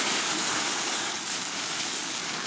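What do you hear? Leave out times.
Loose grain feed pouring from a sack and showering onto a pond's water surface.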